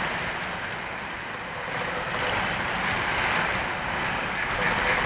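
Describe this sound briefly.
HO scale model hopper cars rolling past close by.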